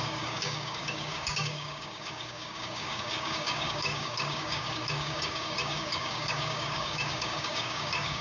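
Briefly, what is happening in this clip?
A Chevy 283 connecting rod being honed on a rod-honing machine's spinning diamond mandrel: a steady grinding with frequent sharp clicks as the rod is worked back and forth, roughing the bore in toward size.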